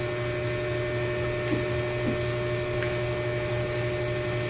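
Steady low electrical hum with a couple of faint higher steady tones over it, and two faint soft sounds near the middle.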